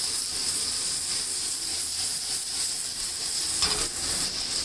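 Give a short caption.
Sliced onions frying in a hot stainless steel skillet, a steady sizzle.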